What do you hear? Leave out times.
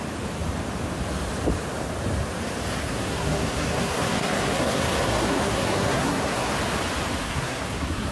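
Gulf surf breaking offshore and washing up the sand in a steady hiss. Wind gusts buffet the microphone in three spells of low rumble.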